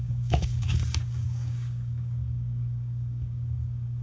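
A few clicks and knocks of the camera being handled as it is reached for and stopped, about half a second to a second in, then only a steady low hum.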